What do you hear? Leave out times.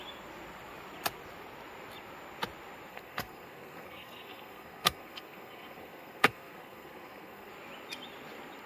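A hand tool's blade chopping into dry soil.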